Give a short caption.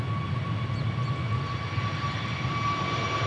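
Airbus A320neo's CFM LEAP-1A turbofans at takeoff power during the takeoff roll and climb-out: a low rumble under a steady fan whine that grows louder.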